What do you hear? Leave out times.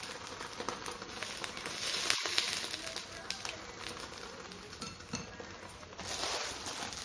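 Sauce-marinated lamb with onions and mushrooms sizzling on a paper-lined electric hot plate.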